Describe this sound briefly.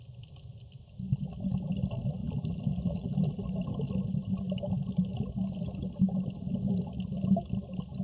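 Underwater sound over a coral reef: a faint steady crackle throughout.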